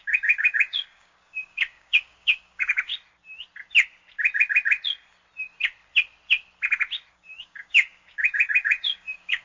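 Small bird chirping. A sharp falling call is followed by a run of four quick chirps, and the same phrase repeats about every four seconds.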